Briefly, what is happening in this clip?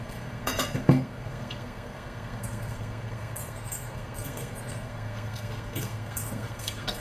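Forks clinking and scraping on plates, with small eating and mouth sounds, in a run of irregular sharp clicks.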